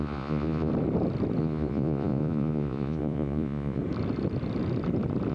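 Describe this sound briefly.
Small motorcycle engine running at a steady cruise while riding along a road, mixed with rushing wind noise on the microphone.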